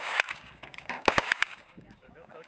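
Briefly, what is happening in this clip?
Pistol shots from several shooters on a firing line. Sharp single reports come at irregular intervals, some in quick pairs and clusters of three or four.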